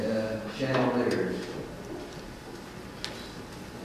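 A man speaking for about a second and a half, then quiet room tone with a single faint click about three seconds in.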